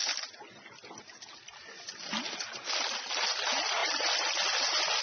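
Water splashing and sloshing as a plastic tub of fossil-bearing gravel is dunked and shaken in shallow creek water to rinse it. A short splash at the start, a quieter lull, then continuous sloshing from about three seconds in.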